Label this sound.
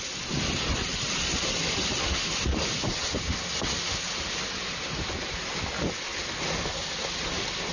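rainstorm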